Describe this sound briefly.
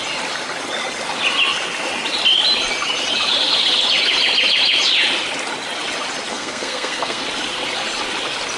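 Birds singing over the steady sound of running water.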